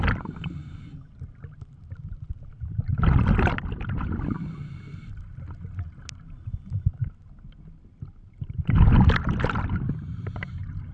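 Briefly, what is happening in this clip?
Scuba diver breathing through a regulator underwater.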